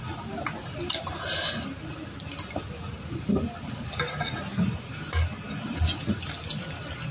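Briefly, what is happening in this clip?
Fingers squelching as they mix rice with kadhi on a steel plate.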